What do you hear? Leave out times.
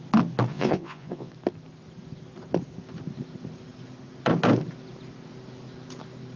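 Knocks and thumps of a phone being handled and set down on a car.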